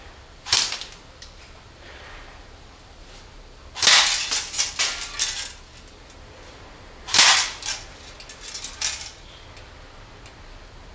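Cyma CM.048SU battery-powered electric airsoft rifle, an AKMSU replica, firing single sharp shots: one about half a second in, a louder one a few seconds later followed by a quick string of quieter clacks, another loud shot past the middle and a faint one near the end.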